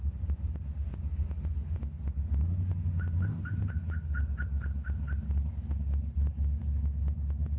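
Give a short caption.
Engine of a hot-rodded 1967 Oldsmobile convertible running with a loud, steady low rumble, heard from inside the open car as it cruises slowly.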